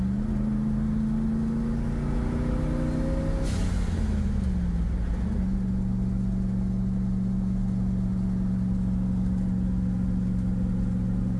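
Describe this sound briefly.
Turbocharged LS V8 of a 1969 Camaro pulling through the gears, heard from inside the cabin.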